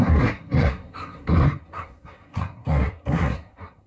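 Alaskan malamutes, an adult and a young puppy, play-fighting with a string of short growls, about two a second, that stop about three and a half seconds in.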